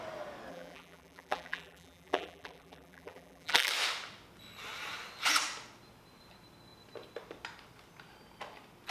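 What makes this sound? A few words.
shop vacuum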